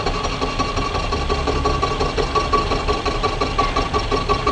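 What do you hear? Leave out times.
A milling machine spindle drives a homemade face mill whose high-speed-steel cutters, ground from broken tap shanks, are facing a cast aluminium plate. A steady machine whine runs under a rough, pulsing cutting noise, which sounds like all four cutters are cutting evenly.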